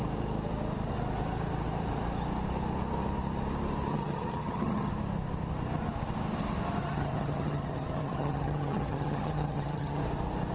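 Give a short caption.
Indoor go-kart running flat out around the track: a steady loud drone with a motor note that climbs and falls in pitch with speed through the straights and corners.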